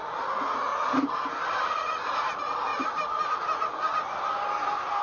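A flock of white layer hens calling, many overlapping voices in a steady chorus, with a light knock about a second in.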